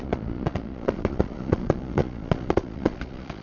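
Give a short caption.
Fireworks display going off in rapid succession.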